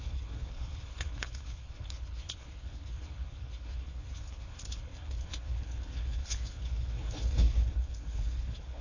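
Steady low rumble of a vehicle in motion, with frequent light rattling clicks over it and a louder jolt about three quarters of the way through.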